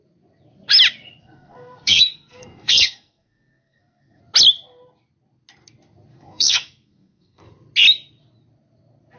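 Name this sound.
myna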